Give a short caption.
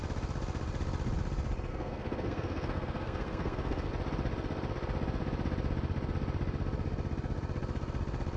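Motor engine running steadily at idle, an even drone with no revving.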